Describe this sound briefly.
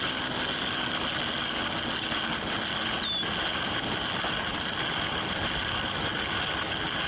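A steady mechanical running noise, like a small motor, with a constant hiss.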